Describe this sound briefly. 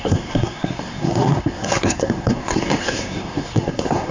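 Thick cardboard pages and flaps of a lift-the-flap board book being handled and turned: faint, irregular soft taps and rustles.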